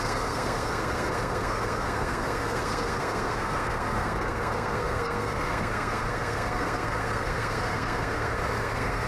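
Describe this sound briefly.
Jeep driving at highway speed on wet pavement, heard from inside the cab: a steady hiss of tyres and spray on the wet road over a constant low drone from the engine and drivetrain.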